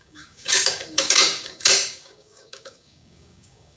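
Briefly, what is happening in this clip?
Metal clinking and scraping as a stainless aftermarket motorcycle muffler and its mounting bracket are handled and fitted against the exhaust mount and clamp.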